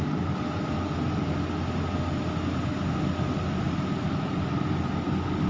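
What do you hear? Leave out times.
Engine of a truck-mounted boom lift running steadily while the boom raises the work platform, with a steady hum and a constant high tone over it.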